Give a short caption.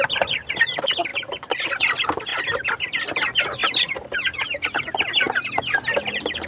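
A flock of chickens clucking and pecking at feed in a trough, with a dense, rapid clicking of many beaks.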